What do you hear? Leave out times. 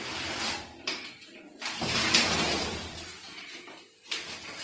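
Galvanised metal bin being pushed and dragged on a concrete floor.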